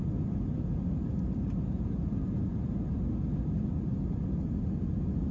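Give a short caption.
An Airbus A320-200's jet engines heard from inside the cabin over the wing.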